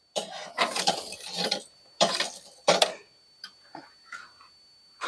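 Long metal tongs scraping and clinking inside a wood-fired pizza oven as hot coals are pushed onto a metal wood rack, in several short bouts of scraping and clatter that thin out to a few clicks.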